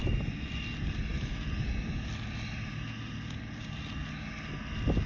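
Steady machine hum with a faint high whine, under wind gusting on the microphone that swells about four and a half seconds in.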